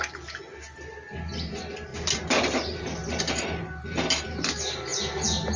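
Small birds chirping in short, high, falling notes, in quick runs mostly near the end, over a steady low hum. A sharp knock comes a little under two and a half seconds in.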